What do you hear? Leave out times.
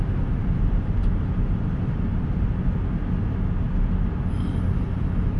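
Steady road noise of a car cruising at highway speed, heard from inside the cabin: tyre and engine noise, heaviest in the low end and unchanging throughout.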